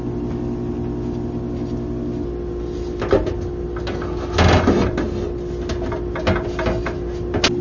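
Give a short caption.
A glass refrigerator shelf and its plastic shelf frame being handled and fitted together on a wooden board: scattered knocks and clicks.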